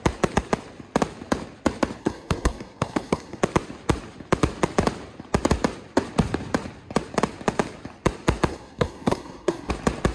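Fireworks going off: an irregular run of sharp cracks and bangs, several a second, that stops abruptly near the end.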